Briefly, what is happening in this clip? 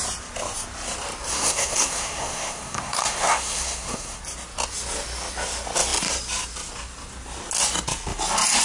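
Cardboard box and packaging handled by hand: rustling and scraping with a few sharp clicks and knocks.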